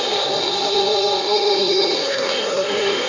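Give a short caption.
Small milling spindle's motor whining steadily while an end mill cuts a slot in a metal part.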